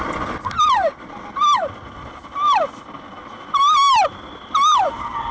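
A person inside the car screaming five times, about once a second; each shriek falls sharply in pitch, and the fourth is longer and wavering, over steady road noise. It is the sound of panic as the car surges out of control in a sudden unintended acceleration.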